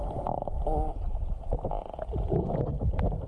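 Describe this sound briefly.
Muffled underwater sound picked up by a swimmer's camera: water rushing and gurgling, with wild dolphins clicking and calling.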